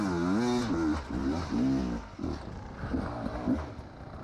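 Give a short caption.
Enduro dirt bike engine under changing throttle, its pitch rising and falling again and again while riding down a rough trail.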